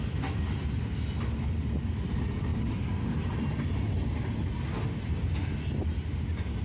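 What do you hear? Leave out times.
Open-top gondola freight cars rolling past close by, a steady rumble of steel wheels on the rails. Brief high wheel squeals come several times.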